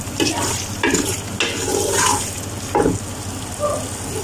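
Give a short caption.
Wooden spoon stirring chunks of meat in thick tomato sauce in an aluminium pot, with irregular scrapes and knocks of the spoon against the pot, over a steady sizzle of the sauce frying.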